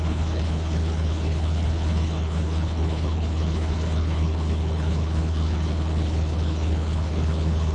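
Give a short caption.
Cessna 152's four-cylinder Lycoming engine and propeller droning steadily in cruise flight, a constant low hum heard from inside the cockpit.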